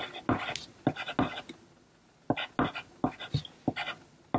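Writing by hand on a sheet of paper: a pen tip scratching in short, quick strokes, with a brief pause a little after one and a half seconds in.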